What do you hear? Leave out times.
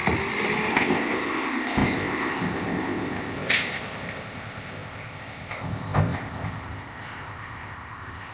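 Automated side-loader garbage truck emptying a recycling cart.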